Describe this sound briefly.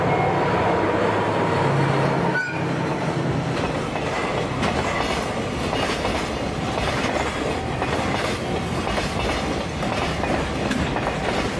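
Diesel freight locomotive passing close by.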